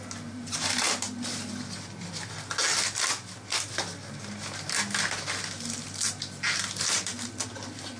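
Sweet corn husks being torn and stripped off the cobs by hand: a series of sharp, papery rips and rustles, loudest about a second in and again around three seconds in.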